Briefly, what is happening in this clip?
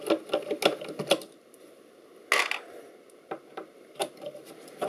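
Screwdriver working the screws out of a fibreglass-epoxy cover plate on a metal-and-board chassis: a run of irregular clicks and taps.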